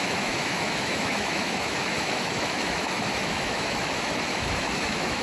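Shallow, rocky river flowing steadily, a constant even rushing of water.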